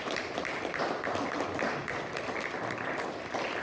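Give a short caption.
A small audience applauding.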